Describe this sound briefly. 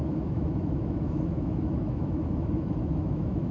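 Steady cabin noise inside a Boeing 737-700 on approach: a constant low rumble of airflow and the twin CFM56-7B turbofans, with a faint steady whine above it.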